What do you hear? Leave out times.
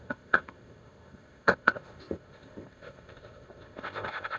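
Hammer striking the handle of a wood chisel as it cuts into a wooden joint: sharp single knocks, several of them in quick pairs.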